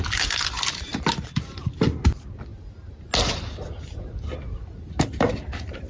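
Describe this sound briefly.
Irregular sharp knocks and clacks.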